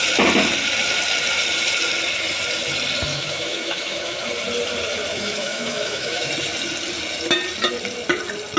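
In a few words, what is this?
sizzling food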